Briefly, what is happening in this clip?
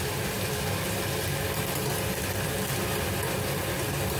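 Potato pieces frying in hot oil in a pan, a steady sizzle with scattered sharp clicks and pops.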